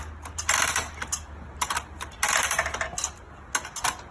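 Hand-cranked boat winch ratchet clicking in short runs of rapid clicks, a run every second or so, as the winch is cranked to haul a heavy beam up a tree.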